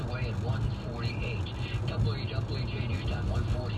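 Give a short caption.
Steady road and engine noise inside the cabin of a moving car, with a voice from the car radio underneath.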